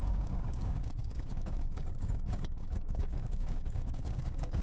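Inside the cabin of a moving 2002 Hyundai Galloper II diesel SUV: a steady low engine and road drone with a busy, irregular rattle over it.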